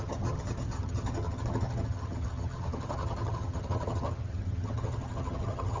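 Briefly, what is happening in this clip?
Pencil shading on paper: a dry scratching of rapid back-and-forth strokes, with brief pauses, over a steady low electrical hum.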